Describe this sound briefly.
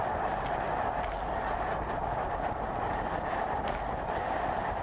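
Steady rush of wind over a moving camera's microphone mixed with wheels rolling on asphalt during a fast road descent, with a constant mid-pitched drone that holds level throughout.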